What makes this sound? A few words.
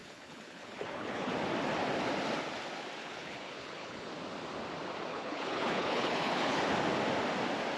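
waves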